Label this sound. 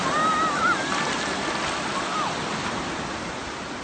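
sea waves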